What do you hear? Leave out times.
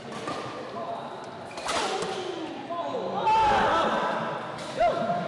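Badminton doubles rally in an echoing sports hall: irregular sharp racket strikes on the shuttlecock and thuds of shoes on the court, mixed with players' shouts and voices.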